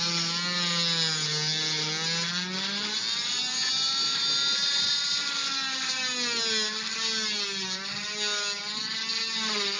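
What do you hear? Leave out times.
Oscillating cast saw running and cutting through an arm cast: a steady motor whine whose pitch wavers and sags as the blade is pressed into the cast, over a high hiss from the cutting.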